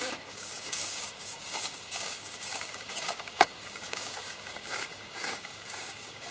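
Rubbing and scraping noises from fishing tackle being handled as a hooked crucian carp is brought in and lifted out of the water. The strokes come short and irregular, with one sharp click about three and a half seconds in.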